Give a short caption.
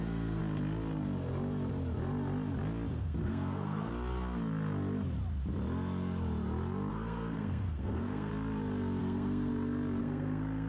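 Big-tire unlimited-class mud racer's engine revving hard through a mud pit, its pitch rising and falling again and again as the throttle is worked.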